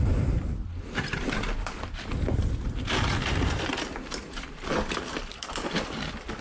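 Loose brick and concrete rubble crunching and scraping under a person's feet and gloved hands as they climb into it and shift the debris, with many small sharp clicks and clatters of broken pieces.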